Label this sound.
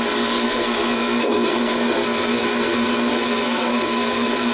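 Tesla coil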